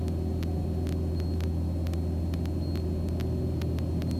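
American Champion Super Decathlon's engine and propeller droning steadily in inverted flight, with a run of faint, evenly spaced electrical clicks over the drone.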